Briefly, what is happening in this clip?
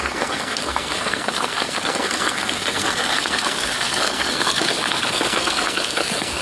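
Steady rush and splatter of water pouring from the outlet pipe of a homemade pump driven by a washing-machine motor, with the pump running.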